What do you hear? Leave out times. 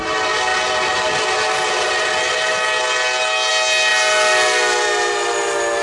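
Kansas City Southern freight train's locomotive air horn blowing a long chord with two brief breaks.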